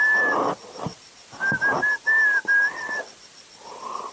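A person whistling a tune in short held notes: one note at the start, a pause, then a run of several notes. An insect chirps steadily in the background, about six pulses a second.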